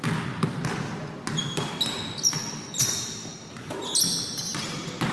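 A basketball bouncing on a hardwood gym floor in irregular thuds, mixed with short high-pitched sneaker squeaks as players cut and stop on the court.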